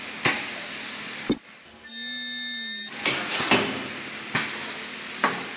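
Plastic tube sealing machine running a seal cycle. It makes sharp mechanical clacks, then a steady high whine lasting about a second while the tube end is welded, then further clacks as the jaws release. A faint steady hum runs underneath.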